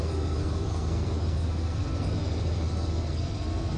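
Helicopter cabin noise in flight: the rotor and engine make a steady low drone that fills the cabin, with a faint high whine above it.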